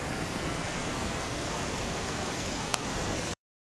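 Steady rush of a mountain creek, an even noise with no pitch, with one brief click about three seconds in. The sound cuts out abruptly to silence for a moment near the end.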